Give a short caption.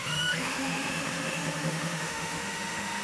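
Cordless drill-driver running in reverse to back a screw out of an aluminium shower-frame profile.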